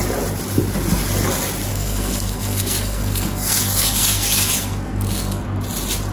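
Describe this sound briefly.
A plastic-gloved hand patting and smoothing damp, coconut-milk-soaked fish-bait pellets flat in a plastic tub.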